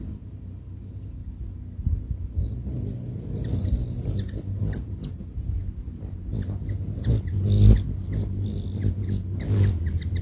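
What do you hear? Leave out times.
Hummingbirds, among them rufous hummingbirds, zipping around a nectar feeder.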